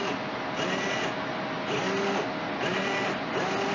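Hitec high-torque hobby servo whirring in short repeated bursts, about two a second, its motor whining up or down in pitch as the horn swings back and forth. It is driven by an EMG muscle sensor's signal from the flexing arm. A steady faint hum runs underneath.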